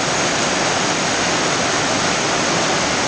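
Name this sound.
creek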